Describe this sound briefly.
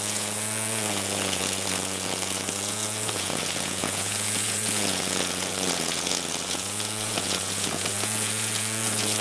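Wild Badger 20-volt brushless cordless string trimmer running while cutting taller weeds.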